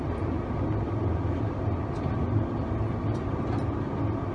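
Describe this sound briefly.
Streetcar running along its rails, a steady low rumble with motor hum heard from inside the cab.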